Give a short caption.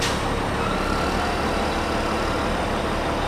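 Diesel engine of a large telescopic-boom container handler running steadily during a lift.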